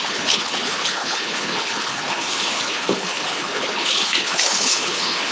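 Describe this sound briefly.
Pork pieces sizzling on a wire grill rack, a steady hiss, with scattered sharp clicks of metal tongs and chopsticks against the rack and metal bowls.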